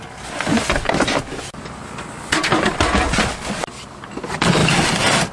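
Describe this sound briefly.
Hard plastic cooler and storage tote being loaded into a vehicle's rear cargo area: several bursts of knocks and bumps.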